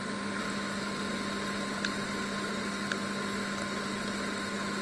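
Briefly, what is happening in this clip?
Panasonic inverter microwave oven running with a steady hum, with a couple of faint clicks.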